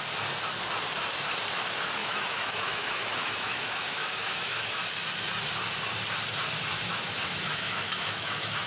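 Several model trains running round a layout: a steady rumbling hiss of wheels on track and motors, with a low hum and a single click near the end.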